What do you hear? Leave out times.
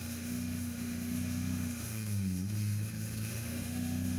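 Lamborghini Aventador's V12 engine running at low revs as the car creeps away, its note steady apart from two brief sags in pitch.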